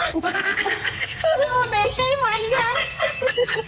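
A woman laughing: high-pitched giggling that breaks into a quick string of short laughs in the second half.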